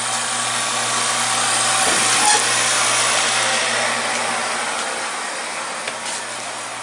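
Steady hiss with a low hum from the launcher's vacuum pump and air heater left running, fading slowly; a single knock about two and a half seconds in and a couple of faint clicks near the end.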